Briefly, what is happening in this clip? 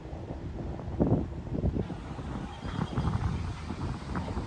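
Wind buffeting the microphone outdoors, an uneven rumble that rises and falls in gusts, with a few brief knocks.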